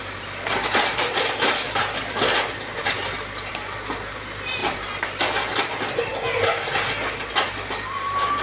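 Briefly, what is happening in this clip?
Caterpillar backhoe loader's bucket knocking down a brick building: bricks and rubble crash and clatter down in frequent irregular impacts over the steady running of the machine's diesel engine.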